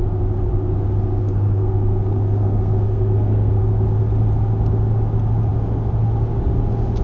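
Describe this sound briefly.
A 2019+ Ram 1500's 5.7-litre HEMI V8 exhaust, fitted with a Corsa 3-inch stainless resonator delete pipe in place of the factory resonator, heard from inside the cab while cruising at light throttle around 1,500 rpm. It gives a steady low exhaust note with little change in level.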